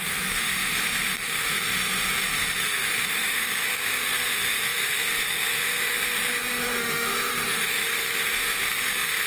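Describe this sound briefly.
Snowmobile engine running steadily at trail cruising speed, its pitch wavering slightly with the throttle, over a loud steady rushing hiss.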